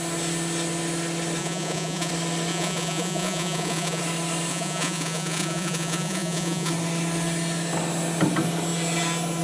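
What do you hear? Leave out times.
4-axis CNC router spindle running at a steady speed with a constant hum, its long bit milling white polystyrene foam with a steady hiss.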